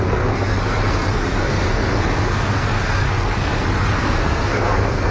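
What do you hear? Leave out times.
Steady in-flight noise of an ultralight float trike heard from a camera on its wing: a loud, deep rumble with a broad rush above it, unchanging throughout.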